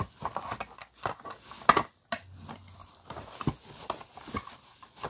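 Small items and their packaging being handled close at hand: irregular clicks, taps and light rustling, with one sharper click about one and a half seconds in.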